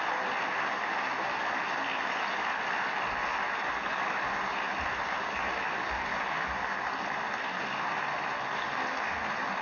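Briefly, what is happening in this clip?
Large audience applauding steadily in a reverberant concert hall.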